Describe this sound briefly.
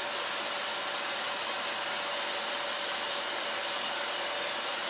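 Vacuum cleaner running steadily, a constant whine over the rush of air, as its hose nozzle is drawn through a Shiba Inu's fur to suck out loose hair.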